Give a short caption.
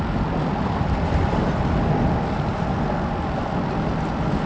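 Strong wind buffeting the microphone, a steady low rumble.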